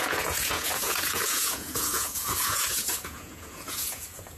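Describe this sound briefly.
Soft rustling and sliding of paper as journal pages are turned and a card is slipped out of a paper pocket.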